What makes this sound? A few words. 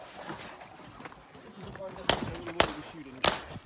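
gunshot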